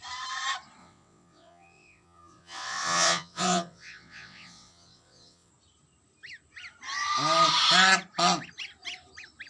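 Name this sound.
goose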